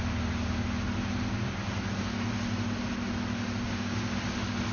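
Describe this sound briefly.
Boat engine running under way, a steady low drone that shifts slightly in pitch a few times.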